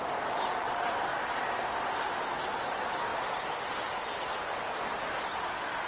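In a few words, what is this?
vehicle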